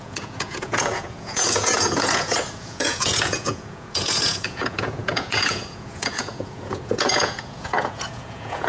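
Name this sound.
clutch plates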